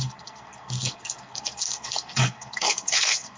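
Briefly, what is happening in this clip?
Hands handling trading-card packaging and cards: a run of crinkly rustles and clicks.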